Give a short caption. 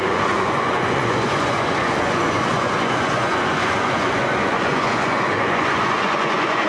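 Freight train container wagons rolling past at speed: a steady rumble of steel wheels on the rails, with the clickety-clack of the wheels running over the rail joints.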